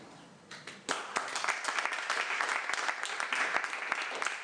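Audience applauding with many overlapping hand claps, starting about a second in and dying away near the end.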